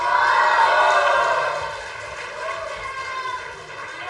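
Audience applauding and cheering, surging at once and fading after about two seconds.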